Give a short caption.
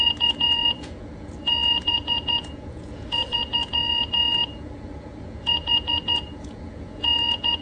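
Morse code sidetone from a Quansheng handheld radio's built-in CW firmware: a single pitched beep keyed on and off in groups of short and long elements as CQ and a callsign are sent with the radio's buttons used as a paddle. Faint clicks of the keys come between the beeps.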